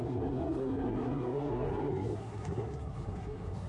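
Mercedes-AMG GLS 63's 5.5-litre biturbo V8 accelerating hard, its note rising steadily in pitch. A little over two seconds in the note breaks off suddenly, as at a gear change, and a rough, uneven rumble from the exhaust follows.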